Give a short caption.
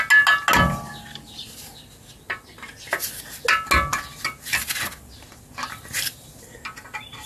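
Screwdriver levering at a metal clip on the front brake caliper of a VW T5.1 van: scattered faint metal clicks and scrapes.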